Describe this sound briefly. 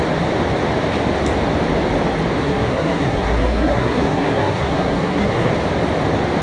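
Steady rain, an even hiss with a few faint ticks of single drops.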